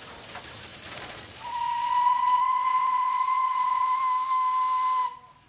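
Steam locomotive hissing steam, then about a second in its whistle sounds one steady high note for about three and a half seconds and cuts off sharply.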